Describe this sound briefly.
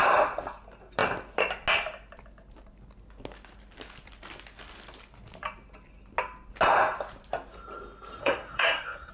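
A metal mini-muffin tin clatters against a stone countertop in several sharp knocks, jarring frozen chocolate cups loose.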